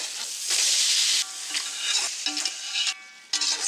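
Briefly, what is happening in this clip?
A metal spatula scraping and stirring mutton pieces through frying masala in a large metal pot. The pot rings with each scrape, and the masala sizzles in hot oil.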